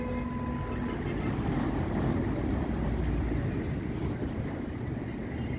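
Road traffic on the seafront road mixed with the wash of storm waves breaking on a concrete breakwater. A car horn sounds into the first second, then the noise continues steadily.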